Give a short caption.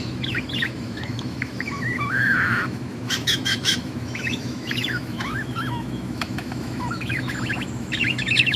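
Female budgerigar singing: a continuous run of chirps, warbles and rapid clicking chatter.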